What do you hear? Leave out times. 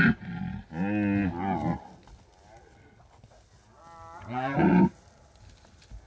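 Red deer stag roaring in the rut: four deep, drawn-out bellows with a strong rough pitch.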